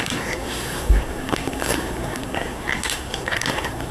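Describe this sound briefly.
A cat chewing and licking a fabric taiyaki-shaped catnip dental toy, its teeth working into the mesh: irregular crackly clicks and crunches, with a couple of soft low thumps.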